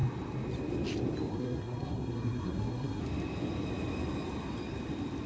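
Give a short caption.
Electric street tram running on rails: a steady rumble of wheels with a motor whine that slowly rises in pitch.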